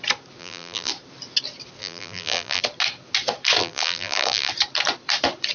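A run of light, sharp, irregular clicks and taps, a few isolated ones at first, then several a second from about halfway in, like fingers typing or small stiff objects being handled.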